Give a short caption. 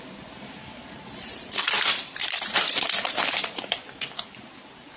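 Clear plastic bag of a packaged jump rope crinkling as it is picked up and handled.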